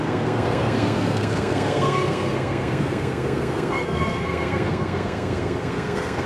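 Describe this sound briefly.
Harbour tugboat's engine running with a steady low hum, mixed with water wash and wind buffeting the microphone.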